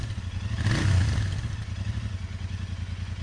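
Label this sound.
motorcycle exhaust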